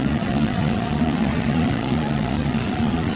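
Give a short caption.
A steady low rumble of street background.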